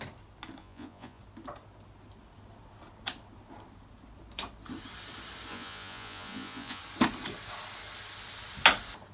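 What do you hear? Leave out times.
Scattered clicks and knocks of a screwdriver and metal engine parts being handled while fittings at the intake manifold are undone, with a few sharper knocks.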